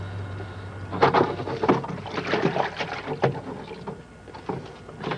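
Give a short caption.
Water splashing in a plastic barrel as a landing net is worked through it and netted fish thrash.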